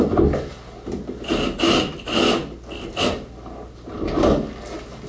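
Cordless drill run in a handful of short spurts against a tiled shower wall, then a single knock about four and a half seconds in.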